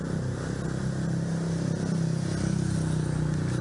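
Motorcycle engine running close by with a steady low note and a fine rapid pulse. It cuts off abruptly just before the end.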